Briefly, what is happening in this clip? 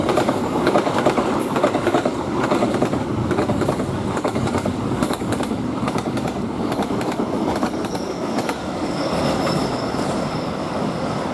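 Trains passing close by.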